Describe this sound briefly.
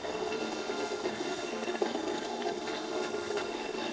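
Thin stream of tap water running steadily onto the drain cover of a stainless steel sink, now and then broken by small splashes as a kitten paws at the stream.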